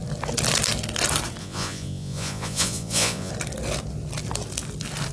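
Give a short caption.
Crunchy bead-filled slime kneaded and squeezed by hand: a dense run of small crackles and pops.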